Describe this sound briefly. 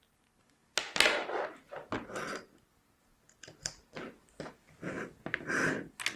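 Handling noise of a USB cable being uncoiled and its plug pushed into a small microcontroller board.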